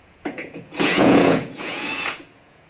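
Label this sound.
cordless drill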